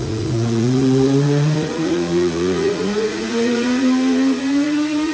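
2005 Yamaha YZF-R6 inline-four, with Lextek headers and silencer, under load on a rolling-road dyno. The revs climb slowly and steadily through a single-gear dyno pull.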